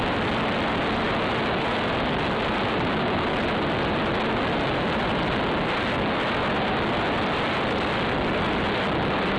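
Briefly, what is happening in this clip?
Electric brushless motor and propeller of an E-flite Funtana 300 foam model plane in flight, heard through a camera mounted on its fuselage: a loud, steady motor-and-propeller buzz mixed with rushing wind.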